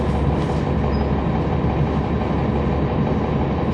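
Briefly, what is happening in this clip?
Cummins ISL9 inline-six diesel engine of a NABI 416.15 transit bus running steadily, heard inside the cabin from the back seat.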